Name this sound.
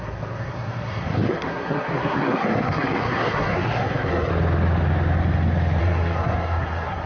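truck engine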